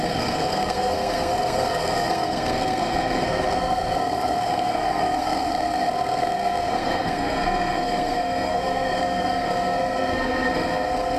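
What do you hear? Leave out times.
Open-cockpit race car's engine pulling hard at track speed, heard from the onboard camera.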